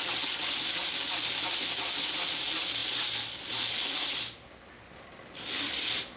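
Hand-cranked geared drill boring a hole through a thin wooden stick, its gears rasping as it turns. A long run of cranking of about four seconds, a short second run right after, then a brief third run following a pause.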